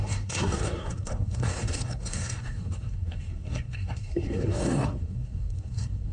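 A slice of wood-fired margherita pizza being pulled from the pie and lifted out of its cardboard box: light crackling and rustling of crust and cardboard, with a louder rustle about four and a half seconds in.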